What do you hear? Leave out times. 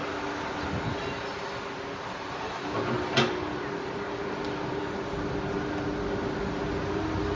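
Komatsu PC200 hydraulic excavator's diesel engine running steadily under digging load with a steady hum, as it scoops and swings dirt into a dump truck. Three sharp metal clanks.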